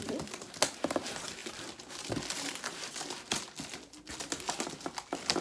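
Cardboard shipping box being cut and worked open with a utility knife, with irregular crinkling, scraping and small clicks of cardboard and packing material.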